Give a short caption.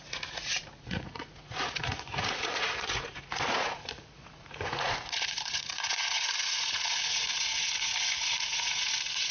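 Birdseed poured from a plastic bag through a plastic funnel into a bird feeder's clear seed tube.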